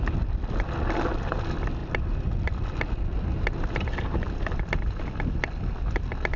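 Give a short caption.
Mountain bike riding fast down a dirt trail: tyres rolling over dirt, with the bike rattling and clattering over bumps and wind buffeting the chest-mounted microphone.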